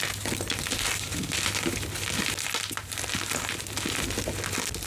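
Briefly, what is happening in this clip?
Blocks of crunchy gym chalk being crushed one after another: a dense, unbroken run of crunches and crackles.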